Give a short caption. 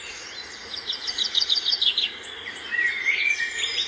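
Outdoor birdsong: several birds chirping and calling in short, repeated notes.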